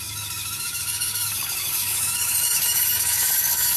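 Small RC truck's brushed electric motor and gearbox whining as it drives, growing steadily louder as it approaches.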